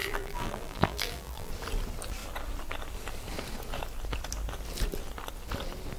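A person chewing a mouthful of rice and fried, battered vegetables close to a clip-on microphone: many small wet clicks from the mouth, with one sharp click about a second in, over a low steady hum.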